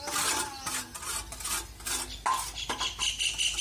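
Scraping and rustling of electrical cable being handled and fastened along a PVC pump pipe, with one sharp knock about halfway through. From about three seconds in, a bird chirps rapidly, several times a second.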